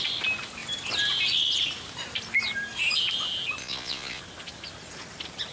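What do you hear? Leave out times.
A mix of songbirds, red-winged blackbirds among them, calling at a seed feeder: a busy run of short, sharp chips and chirps.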